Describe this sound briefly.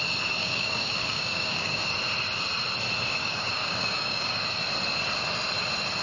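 F-16 fighter jets' turbofan engines running at low power, a loud steady high-pitched whine with two strong tones.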